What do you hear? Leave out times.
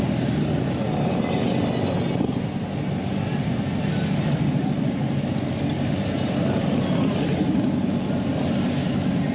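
Motorcycle engine running at steady revs while riding, with wind and road noise.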